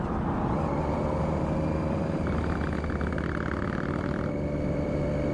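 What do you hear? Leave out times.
Motorcycle engine, a Triumph Daytona 675 three-cylinder, running on the road under way with wind rush. Its pitch climbs and drops back a few times as it pulls through the gears.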